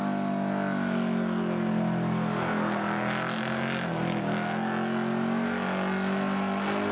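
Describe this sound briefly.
A van's engine held at high revs through a long burnout, its rear tyres spinning against the track surface. The engine note stays nearly constant, with small dips and recoveries, over a dense hiss of tyre noise.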